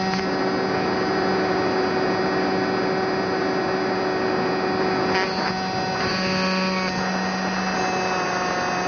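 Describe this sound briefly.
Brushless electric motor and propeller of an RC foam model plane running at cruise throttle: a steady buzzing drone over rushing air noise, its pitch shifting slightly now and then.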